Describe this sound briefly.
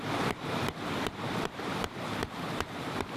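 Steady rush of a forest stream throughout.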